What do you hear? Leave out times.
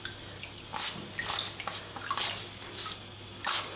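A young mink paddling and splashing in shallow water in a plastic paddling pool as it is filled from a garden hose.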